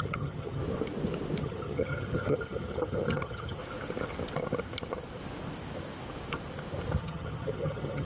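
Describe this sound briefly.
Underwater recording on a rocky reef: a muffled wash of water with scattered sharp clicks and a couple of louder swells.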